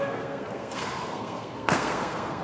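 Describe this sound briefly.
Badminton rackets striking a shuttlecock during a rally.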